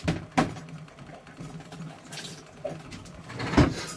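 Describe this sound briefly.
Kitchen handling sounds: a low steady hum with scattered knocks and clicks.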